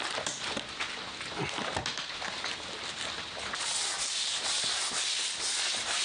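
Swiffer flat mop sliding and scraping over wooden plank floorboards, with irregular light knocks of the mop head and handle. About three and a half seconds in, a steady hiss comes in and holds.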